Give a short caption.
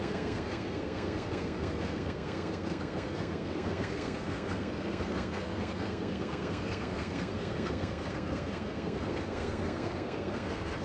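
Freight train approaching and passing close by.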